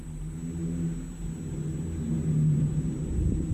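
Low rumble of a running engine with a wavering hum, growing a little louder past the middle.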